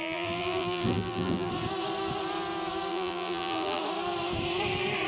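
DJI Mavic Mini quadcopter hovering close by as it is brought down to land, its propellers whining steadily at one pitch, with wind buffeting the microphone underneath.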